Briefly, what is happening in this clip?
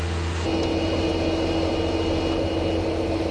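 Bobcat T190 compact track loader's diesel engine running steadily while its soil conditioner works through turf.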